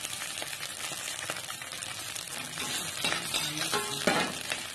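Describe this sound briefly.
Stir-frying in a wok: hot oil sizzling steadily while a metal spatula scrapes and tosses spring onions and egg.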